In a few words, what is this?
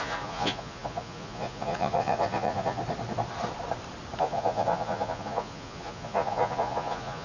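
pen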